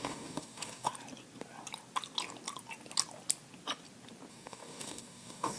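Close-miked chewing of a wad of Bazooka bubble gum: faint, irregular wet clicks and smacks from the mouth.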